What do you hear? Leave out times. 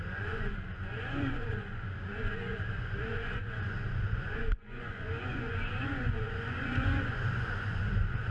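Snowmobile engine running hard at racing revs, heard onboard, its pitch rising and falling with the throttle.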